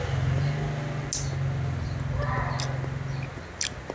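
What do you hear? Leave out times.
Close-up mouth sounds of someone chewing Indian mango, with sharp, wet, irregular clicks and smacks.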